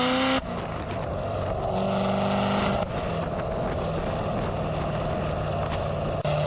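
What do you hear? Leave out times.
C7 Corvette Z06's supercharged LT4 V8 exhaust, through American Racing long-tube headers and a catted X-pipe, close to the rear of the car while driving. The revs sag.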